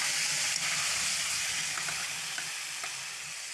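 Wet onion, ginger, garlic, green chilli and tomato paste sizzling in hot oil in a kadhai just after being poured in, the sizzle slowly dying down as it settles. A couple of light clicks near the end.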